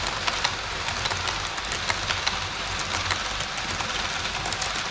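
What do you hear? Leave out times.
HO-scale model train running on KATO Unitrack: a steady rattling clatter of small metal wheels on the rails, full of fine rapid clicks.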